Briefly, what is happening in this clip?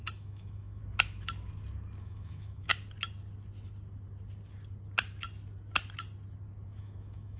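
Solid brass Zippo lighter clinking as it is handled, its case and insert worked in gloved hands: about ten sharp metallic clinks, several in quick pairs.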